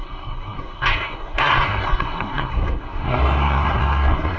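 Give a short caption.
Motorcycle running under way, its engine and road noise continuous.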